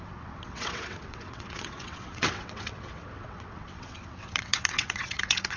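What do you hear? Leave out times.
Crinkling and rustling handling noise.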